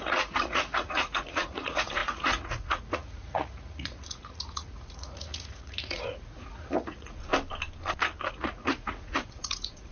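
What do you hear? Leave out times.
Close-miked wet chewing and lip smacking: a dense run of small moist clicks that comes in clusters with short pauses between mouthfuls.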